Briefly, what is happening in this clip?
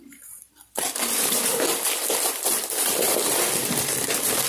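Paper wrapper of a gyro crinkling as it is handled and peeled back.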